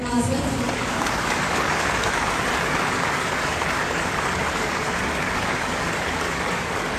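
Audience applauding, steady dense clapping throughout.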